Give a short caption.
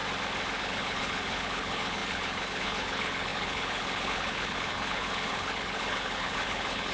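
2010 Toyota Camry's 3.5-litre V6 (2GR-FE) idling steadily with the hood open, a few minutes after a cold start. The engine has about 87,800 miles on it, and the owner takes its sound as normal.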